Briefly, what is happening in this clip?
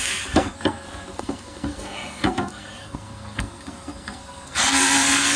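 A few clicks and knocks.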